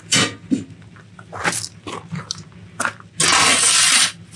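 Metal pizza peel scraping across the floor of a wood-fired oven as it is slid under a baked tart flambée, one loud rough scrape lasting under a second near the end. Before it, a few sharp knocks and clicks of the peel being handled.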